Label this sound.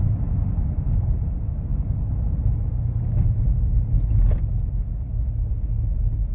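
car engine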